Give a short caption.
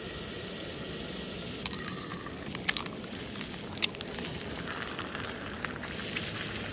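Butter and scrambled eggs sizzling in a nonstick frying pan on a canister camp stove, with a spatula stirring and scraping. The sizzle is a steady hiss that swells louder in a couple of stretches, with a few sharp taps.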